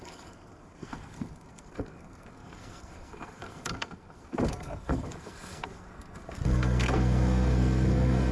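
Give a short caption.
A few knocks and clunks as the bow trolling motor is lifted and stowed.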